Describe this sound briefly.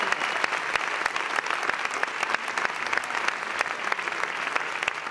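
Theatre audience applauding: dense, fast clapping that gradually thins and fades.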